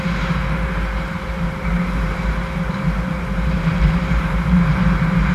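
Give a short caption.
Indoor ice rink ambience: a steady low hum with a faint constant tone, and a couple of faint sharp clicks from sticks or a puck at the far end of the ice.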